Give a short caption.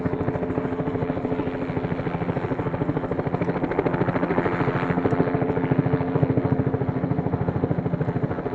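Helicopter flying overhead with a snowmobile slung beneath it on a long line, its rotor beating steadily over an even engine drone.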